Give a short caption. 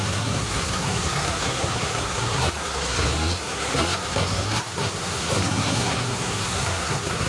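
Curtiss-Wright R-3350 18-cylinder twin-row radial engine running on a test stand without a propeller: a steady deep rumble that turns uneven.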